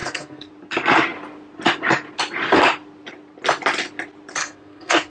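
Makeup brushes and cosmetics clattering and clinking as they are rummaged through in search of a concealer brush: irregular clicks and knocks, some sharper than others.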